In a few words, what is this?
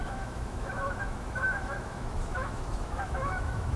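goose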